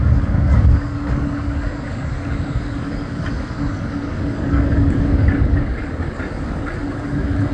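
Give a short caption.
Bombardier Flexity 2 tram running past close by on street track, its wheels and running gear rumbling under a steady hum that drops out and comes back a few times, with a few faint clicks.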